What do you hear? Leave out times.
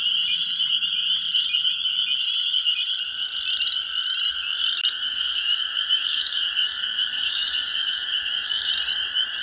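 Dense chorus of spring peepers, a constant wall of high peeping notes, close enough to be almost deafening.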